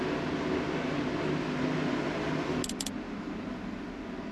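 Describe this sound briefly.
Steady low drone of a large passenger ferry's machinery and ventilation heard from inside the ship.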